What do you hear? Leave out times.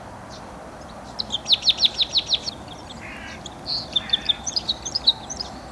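Small birds chirping and singing in short, quick repeated phrases of high notes, over a quiet outdoor background.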